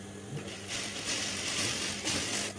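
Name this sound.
sewing machine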